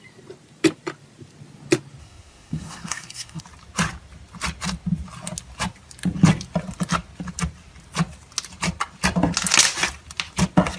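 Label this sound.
slime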